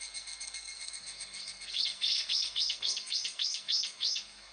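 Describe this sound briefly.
Small birds chirping and singing in fast high trills.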